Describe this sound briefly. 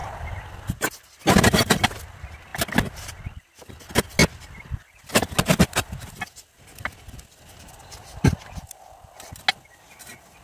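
Steel plates and hand tools clinking and knocking against a steel sheet as they are handled and positioned.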